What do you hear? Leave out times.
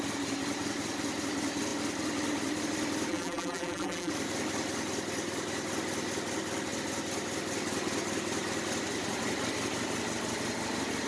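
Small riding tractor's engine cold-started. A few light clicks.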